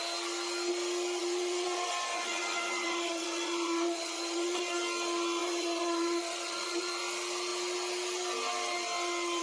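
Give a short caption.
Handheld electric wood router running at full speed while its bit cuts a carving groove into a wooden panel: a steady high whine over the hiss of cutting, the pitch and level dipping slightly now and then as the bit takes load.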